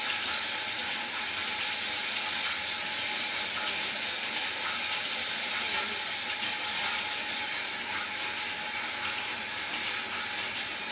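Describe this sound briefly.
Large lathe running and turning a tamarind log: a steady machine hum under the continuous hiss of the cutting tool in the wood.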